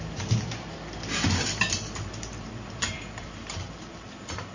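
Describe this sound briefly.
Irregular sharp snaps and plastic knocks, about twenty of them, as a relay is desoldered from an air-conditioner fan control board: a spring-loaded desoldering pump firing and the plastic-framed board being handled on the bench.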